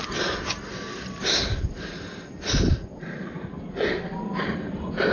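A man breathing hard and heavily, about five deep breaths roughly one a second, the loudest about two and a half seconds in: he is out of breath and tired from climbing a steep hill path.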